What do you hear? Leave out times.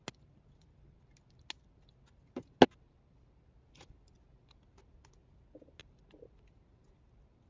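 Scattered small clicks and taps of a precision screwdriver working at the screws of a plastic toy robot cockroach.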